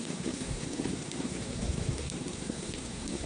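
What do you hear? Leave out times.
Campfire crackling: scattered sharp pops and snaps over a low, steady rumble of the burning wood.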